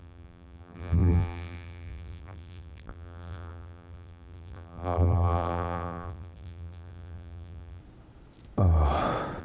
Sound effects > Other
Deep voice man masturbates
Deep voice man touches himself until he orgasms.